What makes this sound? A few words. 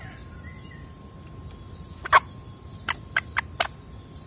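junglefowl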